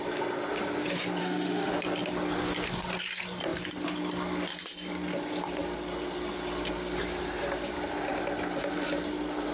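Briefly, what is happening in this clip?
Plastic tubing and a plastic reservoir bucket being handled: scattered light clicks, knocks and rubbing.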